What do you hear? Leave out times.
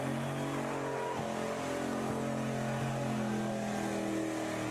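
Muscle car engine held at high revs through a burnout, its pitch stepping up and down as the throttle is worked while the rear tyres spin in clouds of smoke.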